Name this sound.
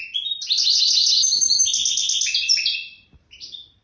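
songbird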